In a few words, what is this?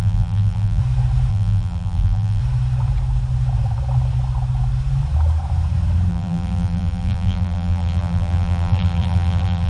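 boat engine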